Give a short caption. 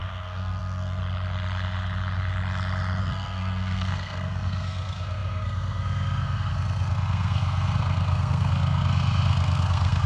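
Guimbal Cabri G2 light helicopter in flight, its rotor beating steadily over the drone of its Lycoming O-360 piston engine.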